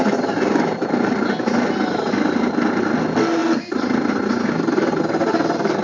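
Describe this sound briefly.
Cricut Imagine cutting machine cutting paper: the blade carriage and mat-feed motors run with a steady mechanical whirr, broken by two brief pauses.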